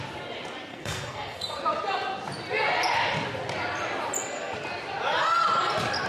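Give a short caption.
Volleyball being played in a gym.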